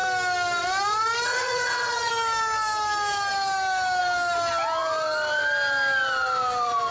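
Vintage fire truck's siren sounding in a parade: it winds up briefly twice near the start, then slowly winds down in pitch. A second siren tone rises and falls about four and a half seconds in.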